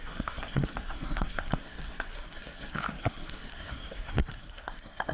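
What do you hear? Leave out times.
Underwater sound through a camera housing during a dive along a coral reef.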